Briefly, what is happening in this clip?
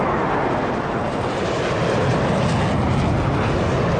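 Jet aircraft noise: a continuous rushing roar that swells and eases several times, like jets passing.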